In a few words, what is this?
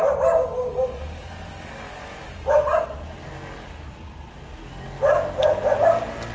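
dog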